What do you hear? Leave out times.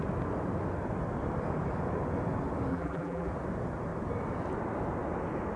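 Distant jet engine noise: a steady low roar with no rise or fall.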